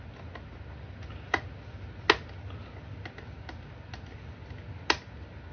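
Sharp, irregular clicks and knocks, about six of them, from the plastic base of a DIY LED lamp kit being closed and screwed shut, over a low steady hum.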